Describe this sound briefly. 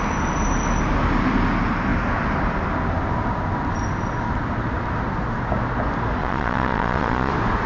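Road traffic on a wide multi-lane city boulevard: a steady wash of car tyres and engines as vehicles drive past.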